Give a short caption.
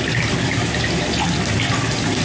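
Steady running, trickling water with scattered small drips.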